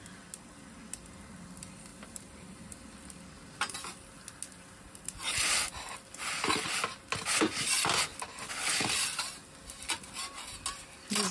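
Perforated metal pizza turning peel scraping over the oven's stone floor and clanking against the metal oven mouth as the pizza is turned: a run of scrapes about halfway through with one sharp knock among them. Under it, a low steady hiss from the gas burner.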